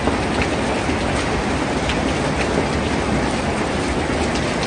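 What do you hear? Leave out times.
Heavy rain falling steadily: an even hiss of rain, with scattered sharp ticks of nearby drops striking.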